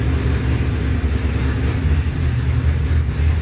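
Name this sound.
car engine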